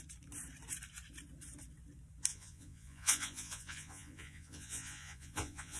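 A sheet of paper being folded and pressed into creases by hand: faint rustling with a few short, sharp crinkles.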